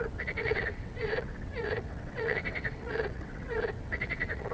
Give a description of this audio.
We came home from a lovely meal in Amsterdam and, as it was a nice warm evening, decided to take a stroll around the neighbourhood. Not far from our place, we heard this amazing sound, so I ran back to get my recorder, and Mark and I stood for a good 20 minutes or so listening to the frogs and all their awesome voices. Recorded with EDIROL R-09 onboard mics, sorry it's a bit hissy.